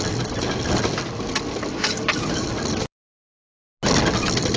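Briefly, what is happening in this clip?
Truck driving on a rough dirt road, heard from inside the cab: engine and road noise with scattered rattles and ticks.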